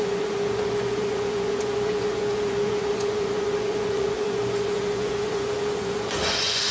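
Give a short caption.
Table saw fitted with a stacked dado blade cutting grooves in wooden strips.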